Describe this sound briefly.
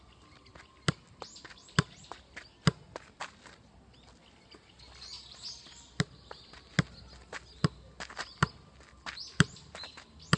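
Football being juggled on the outside of the left foot.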